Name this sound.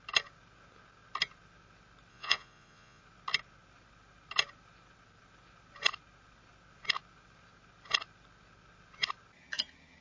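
clock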